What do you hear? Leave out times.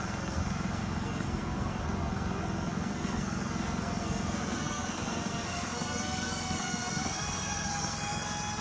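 Mitsubishi Canter's 4M50 turbodiesel engine idling steadily, a low rumble with a steady whine over it that wavers slightly in pitch.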